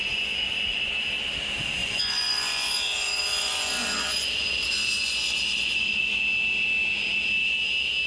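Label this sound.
table saw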